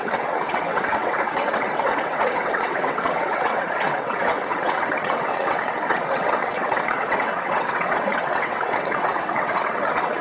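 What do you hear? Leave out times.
Large stadium crowd applauding, a dense, unbroken clapping that holds steady throughout.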